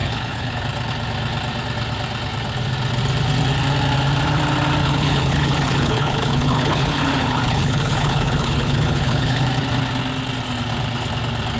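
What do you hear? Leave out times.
John Deere 5038 D tractor's three-cylinder diesel engine running steadily while working its front loader, the engine note swelling and easing a few times.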